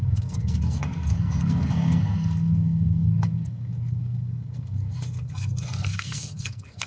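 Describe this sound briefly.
Origami paper being folded and creased by hand: crisp crackles, rustles and rubbing as fingers press and slide along the folds, with irregular small clicks. A steady low rumble runs underneath.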